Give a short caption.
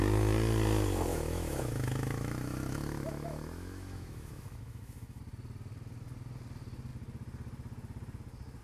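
Dirt bike engine revving.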